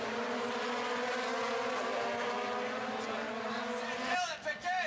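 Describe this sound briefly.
Rallycross race cars running hard on the circuit: a loud, steady engine note whose pitch drifts slowly up, dips and climbs again.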